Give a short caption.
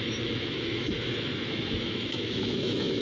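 Steady background noise.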